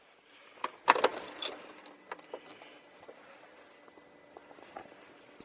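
Car keys on their ring jangling and clicking against the dash as the ignition key is handled and turned, loudest about a second in, with a brief thump at the very start.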